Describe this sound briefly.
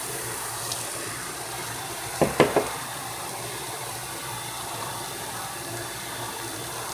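Acid eating into aluminium, the liquid fizzing with a steady faint hiss as the metal dissolves.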